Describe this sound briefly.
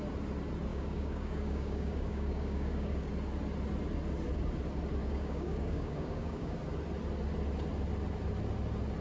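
Interior of a 2006 New Flyer D40LF city bus under way: steady diesel engine drone and road rumble.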